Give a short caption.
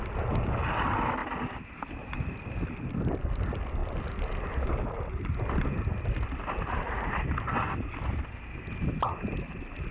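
Mountain bike descending a wet dirt and gravel trail, heard from the rider's action camera: wind rushing over the microphone and tyres rumbling over the ground, with frequent clatter and knocks from the bike over bumps.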